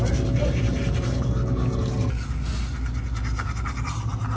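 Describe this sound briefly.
Manual toothbrush scrubbing teeth through a mouthful of foam: a fast run of bristle strokes, with faint voices talking in the background.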